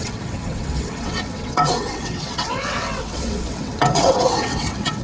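Chicken masala in a cooking pot sizzling and being stirred, a little water just added, with two sharp knocks about two seconds apart.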